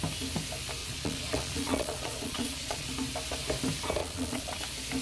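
Onion, bell pepper and carrot sizzling in rendered pork fat in a caldero as they are stirred together with fried pork to make a sofrito. The stirring utensil scrapes and knocks against the pot many times over a steady sizzle.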